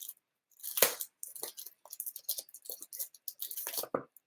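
A long gift box holding a pen being handled and opened by hand: a string of small clicks, taps and scrapes, the loudest about a second in.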